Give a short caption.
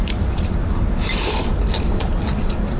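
Close-miked chewing and biting of coconut-braised pork ribs and rice.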